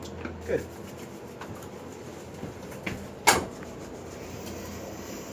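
A single sharp knock about halfway through, over low room tone.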